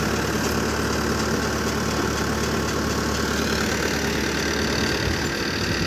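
A four-cylinder diesel tractor engine drives a tractor-PTO multi-crop thresher, making a steady mechanical drone of engine, drum and belts. The thresher has just come free of a jam after its PTO was run in reverse.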